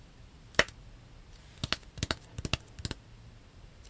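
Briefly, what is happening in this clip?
Hands making sharp taps and clicks close to the microphone in an uneven rhythm.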